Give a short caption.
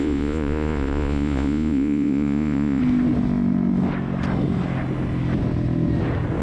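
Sport motorcycle engine heard from the rider's own bike, with low wind rumble.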